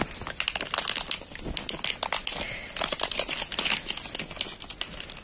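Small plastic zip-lock bag crinkling as it is handled and opened, a run of irregular crackles.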